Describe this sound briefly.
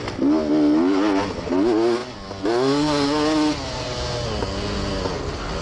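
Beta off-road dirt bike engine revving up and down again and again as the throttle is worked.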